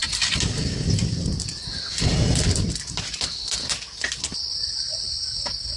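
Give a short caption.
Rural outdoor ambience: a steady high-pitched insect drone, with scattered knocks and rustles of handling.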